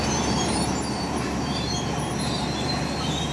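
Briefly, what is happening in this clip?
BEML D155A bulldozer working, its Cummins KT1150 six-cylinder diesel engine running steadily under load, with the metallic squeal and clatter of its steel tracks.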